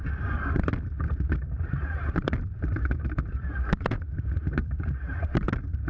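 Wind buffeting a camera mounted on the bow of a rowing eight under way, over water rushing along the hull and a crackle of spray and knocks, with a louder knock about every second and a half.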